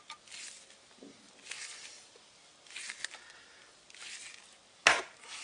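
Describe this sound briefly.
Metal tools clinking and clicking as a two-jaw bearing puller is fitted and its screw turned by hand to draw a stuck ball bearing off a moped transmission gear shaft.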